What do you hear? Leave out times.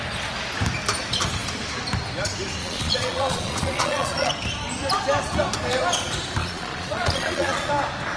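Basketball game in a gym: a basketball bouncing on the hardwood court, with sharp knocks throughout, sneaker squeaks, and the voices of players and spectators echoing in the large hall.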